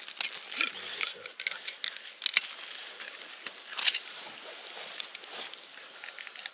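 Irregular small scrapes, crunches and clicks of knives and hands filleting and skinning trout on packed snow, with rustling of winter jackets.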